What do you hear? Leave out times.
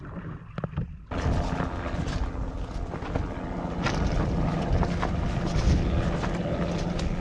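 Small motorboat under way on choppy lake water: a steady low motor drone with water slapping against the hull.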